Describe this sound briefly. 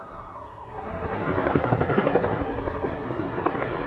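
Firefighting helicopters' turbine and rotor noise.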